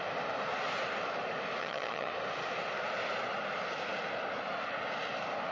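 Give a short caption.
AV-8B Harrier's Pegasus turbofan running at high power as the jet hovers in a vertical landing: a loud, steady jet noise that swells slightly now and then.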